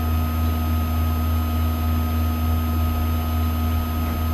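Steady electrical hum with several faint steady tones from the recording setup, unchanging throughout; no speech.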